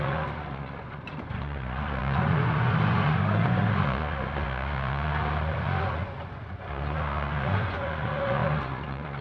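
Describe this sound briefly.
Kubota compact tractor's diesel engine working under load as its front blade pushes and grades soil.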